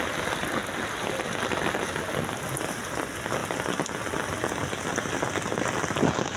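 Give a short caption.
Heavy monsoon rain pouring onto a flooded street, a steady dense hiss of drops striking standing water.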